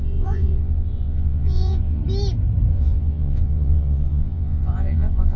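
Steady low rumble of a moving car heard from inside the cabin, with a toddler's short high-pitched vocal sounds several times, a pair just past one and a half seconds in and another near the end.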